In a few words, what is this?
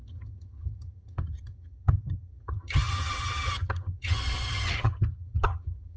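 power screwdriver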